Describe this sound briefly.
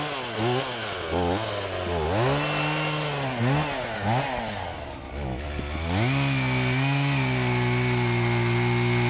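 Two-stroke chainsaw cutting firewood logs.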